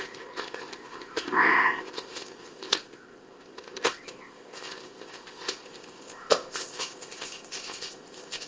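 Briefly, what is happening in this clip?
Thin clear plastic packaging and sticky tape crinkling and crackling as fingers pick at a taped packet.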